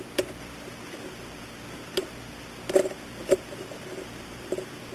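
A handful of light, sharp clicks and taps at irregular times from small parts being handled by hand, over faint background hiss.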